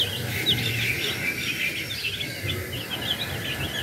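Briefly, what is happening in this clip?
A group of young chicks peeping continuously, many short high chirps in quick, overlapping succession.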